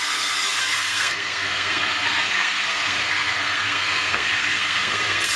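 Electric bandsaw running steadily while resawing a wooden block into thin boards. The sharper high hiss drops away after about a second and a half and comes back near the end, when the block is pushed into the blade again.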